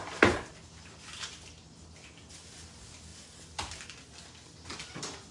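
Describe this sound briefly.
Kitchen handling noises: scattered knocks and clinks of things being moved about.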